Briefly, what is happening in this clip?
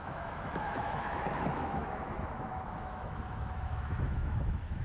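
Road traffic going by, with wind rumbling on the microphone.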